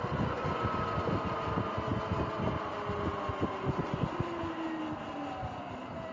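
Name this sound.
electric motorbike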